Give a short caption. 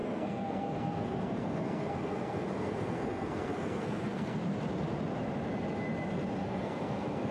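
Autorack freight cars rolling past: a loud, steady rumble and clatter of steel wheels on rail, with a faint high ringing tone that comes and goes.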